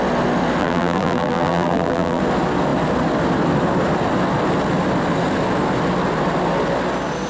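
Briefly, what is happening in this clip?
Turboprop aircraft engines and propellers running loud and steady.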